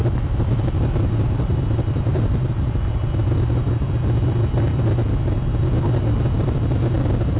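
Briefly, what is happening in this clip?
Wind blowing across an outdoor camera microphone.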